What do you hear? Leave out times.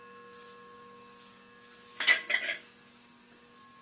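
Dayton 4C854 56-inch heavy-duty commercial ceiling fan running with a steady motor hum made of several level tones.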